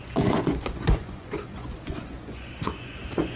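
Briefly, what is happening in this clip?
A cardboard shipping box being opened by hand: packing tape and plastic wrap torn and crinkled, flaps pulled open, with keys jingling.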